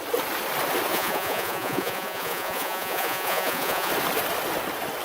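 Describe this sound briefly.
Steady rushing water, an even hiss-like wash.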